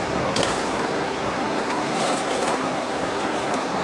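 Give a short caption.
Steady rushing of a stream.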